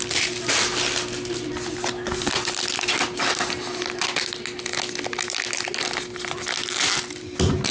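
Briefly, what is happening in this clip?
Gold foil trading-card pack wrappers crinkling and tearing as they are handled and opened by hand, in irregular bursts with brief pauses.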